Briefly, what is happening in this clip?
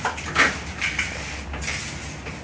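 A hand tool scraping and clicking against ceramic tile along the grout joints, in irregular short strokes.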